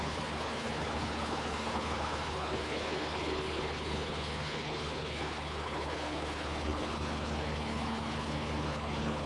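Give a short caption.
Single-engine light aircraft's piston engine and propeller drone, heard from inside the cabin.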